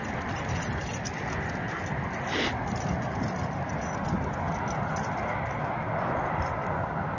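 Two dogs, a yellow Labrador and a black dog, play-wrestling, their collar tags jingling as they scuffle, over a steady background hiss. One short, louder sound stands out about two seconds in.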